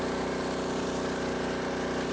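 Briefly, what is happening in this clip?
An engine running steadily at a constant speed, giving an even hum.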